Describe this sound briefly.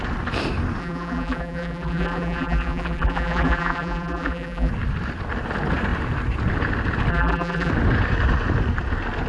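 Wind buffeting the action-camera microphone while the mountain bike's tyres roll over a loose dirt trail at speed, with the bike rattling and a few sharp clicks along the way.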